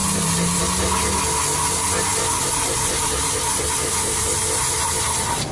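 Rotary tire buffer with a rasp disc grinding the surface of a rubber tire patch, a steady whine with a rasping scrape, roughening the rubber so the patch will bond. The whine cuts off shortly before the end.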